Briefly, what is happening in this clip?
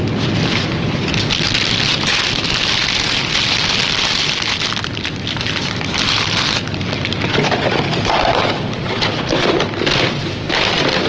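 Paper food wrappers and a white paper takeout bag crinkling and rustling in the hands, in irregular bursts with pauses between, as the wrappers are handled and the bag is crumpled up.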